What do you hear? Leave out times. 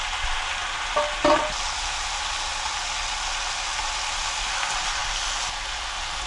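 Rehydrated dried squash slices sizzling steadily as they stir-fry in a pan, turned with a spatula and chopsticks, with a few light knocks against the pan.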